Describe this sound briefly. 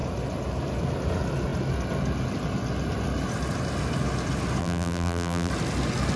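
Fendt 412 tractor's diesel engine running steadily under load while it pulls a Claas Rollant 255 round baler through a hay windrow, the baler's pick-up and rotor cutter running.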